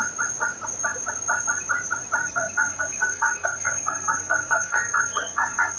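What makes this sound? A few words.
chicken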